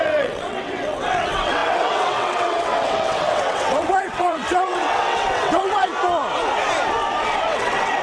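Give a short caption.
Crowd of spectators shouting and yelling over one another at a live MMA fight, with a few sharp thuds among the voices.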